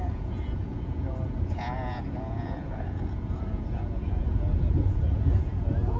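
Steady low rumble of a car driving along a road, heard from inside the moving car, swelling a little about five seconds in.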